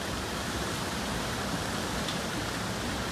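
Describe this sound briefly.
Hurricane wind blowing steadily, with rain: an even rushing noise with no let-up.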